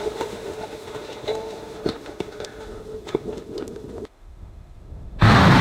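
The noise of a large explosion dying away, with scattered sharp clicks of debris coming down. After a short lull, another very loud blast goes off abruptly near the end.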